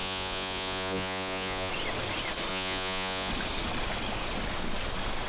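Steady rush of running river water, with a few faint bird chirps over it.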